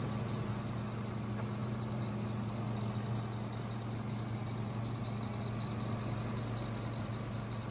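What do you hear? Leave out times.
Diesel engine of a Tigercat wheeled skidder running at a steady speed, heard up close at its open engine bay, with a steady high whine over the engine note.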